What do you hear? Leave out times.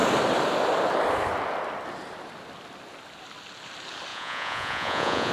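Sea waves breaking and washing up a shingle beach.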